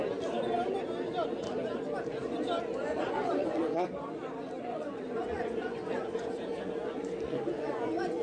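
Many people talking among themselves in an audience, a steady murmur of overlapping voices with a steady hum running underneath. One brief louder sound comes about halfway through.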